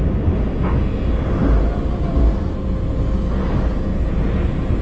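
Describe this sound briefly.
Running noise of an LHB passenger coach of a moving express train: a steady low rumble of wheels on rails, with a faint steady hum.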